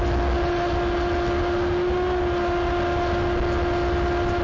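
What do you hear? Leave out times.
Revolt 30 radio-controlled boat running at speed.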